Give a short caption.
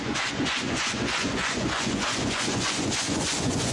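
Stanier LMS Coronation-class Pacific 46229 Duchess of Hamilton, a four-cylinder steam locomotive, working hard.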